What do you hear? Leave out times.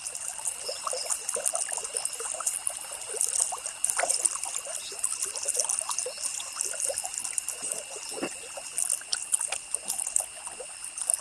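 Ballpoint pen scratching across paper in quick repeated strokes, an irregular scratchy rustle, with a steady high whine underneath.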